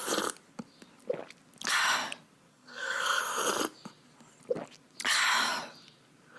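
Soup being slurped noisily: four separate sucking slurps spaced a second or two apart, with a fifth beginning at the end.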